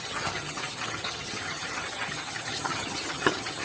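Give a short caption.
Batter-coated chicken pieces deep-frying in hot oil in a kadai, a steady crackling sizzle, while a slotted steel spoon moves the pieces.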